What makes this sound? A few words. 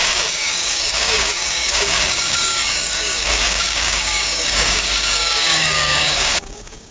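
angle grinder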